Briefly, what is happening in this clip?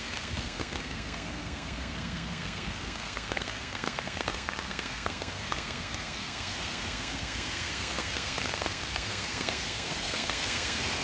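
Steady rain falling and splashing on hard surfaces, with scattered individual drops ticking through the hiss.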